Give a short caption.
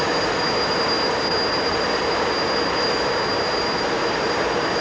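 Diesel-electric locomotives idling, a loud, unchanging drone with steady whining tones laid over it.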